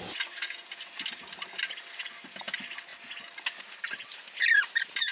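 Hand spreading oil over a wooden cutting board: faint scattered taps and slick rubbing sounds, then a few high squeaks that glide downward near the end.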